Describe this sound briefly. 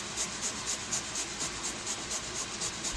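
Fresh ginger root grated on a metal microplane.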